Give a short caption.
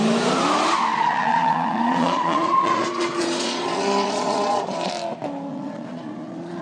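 Chevrolet Corvette Z06's V8 revving up and down as the car drifts around a skidpad.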